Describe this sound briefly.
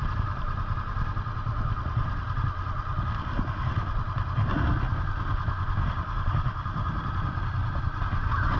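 Honda CB500F's parallel-twin engine running at low revs during slow-speed riding.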